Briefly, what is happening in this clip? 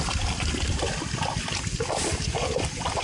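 Shallow muddy water splashing and sloshing as someone wades through it, with a metal pot pushed along in the water: a run of small, irregular splashes over a steady low rumble.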